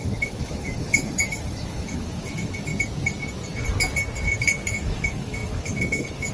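Cattle chewing and crunching chopped banana stem and banana leaves in a concrete trough: irregular munching with small clicks. A short high note repeats over and over behind it.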